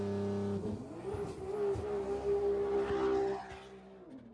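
Tuned Nissan GT-R's twin-turbo V6 held at high, steady revs while spinning its tyres to heat them before a drag run, with tyre squeal. The revs dip briefly about a second in, and near the end the engine note drops and fades as the car pulls away.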